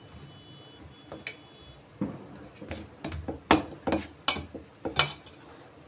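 Hand kneading maida dough in a steel plate: soft rubbing, then from about two seconds in an irregular run of sharp clinks and knocks as the wrist's glass bangles and the hand strike the plate.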